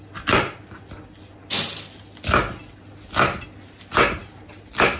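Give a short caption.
Chef's knife chopping leafy greens on a wooden cutting board.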